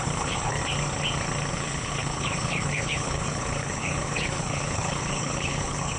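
Outdoor pond-side ambience: a steady insect drone with short faint bird chirps scattered through, over a low steady hum.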